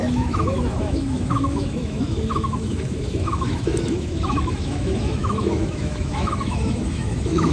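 An animal call, a short pulsed chirp, repeated steadily about once a second over faint background noise.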